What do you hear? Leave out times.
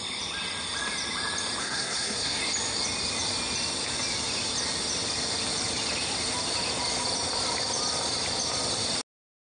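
Tropical forest insects droning in a steady high-pitched chorus of several layers, with a few faint short calls now and then.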